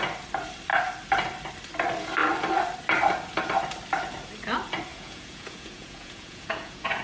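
Wooden spoon stirring diced onion and minced garlic in a hot nonstick skillet, quick scraping strokes two to three a second over the sizzle of frying. The stirring stops about four and a half seconds in, leaving the sizzle, with a couple more strokes near the end.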